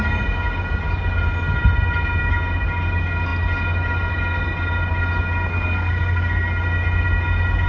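Railroad grade-crossing warning bell ringing steadily, over a constant low rumble.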